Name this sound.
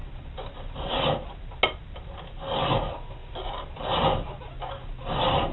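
file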